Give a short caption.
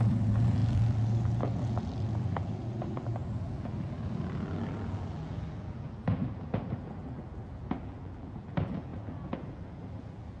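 Fireworks display.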